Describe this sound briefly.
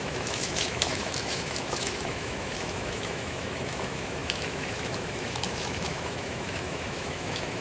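Steady rain pattering outside a window, a soft even hiss.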